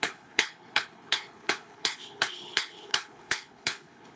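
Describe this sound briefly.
Hand hammer beating a hot steel sword blank, cut from a motorcycle brake rotor, on a steel anvil.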